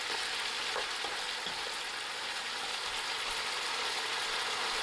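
Beef short ribs sizzling steadily in chicken stock that is boiling down over high heat in a large pot. There are a few light clicks of tongs against the pot in the first couple of seconds.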